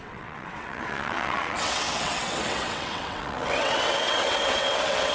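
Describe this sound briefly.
Battery-powered handheld inflator pump blowing air into an inflatable tender's tube through its valve.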